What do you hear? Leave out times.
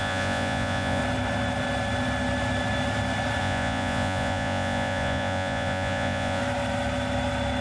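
Case IH 5130 Axial-Flow combine harvester running under load while harvesting rye: a loud, steady diesel engine drone with a machinery whine in several fixed pitches.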